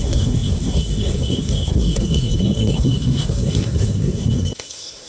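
Wood fire crackling, with a low rumble under the crackle. A steady high insect drone runs behind it. The fire sound cuts off abruptly about three-quarters of the way in, leaving only the faint drone.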